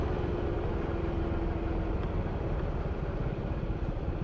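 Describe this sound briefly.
Motorcycle on the move: a steady, rough low rumble of the engine and riding noise.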